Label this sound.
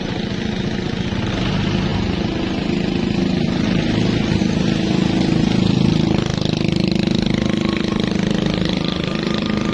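motorcycle engine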